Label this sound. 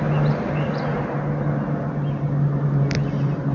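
birds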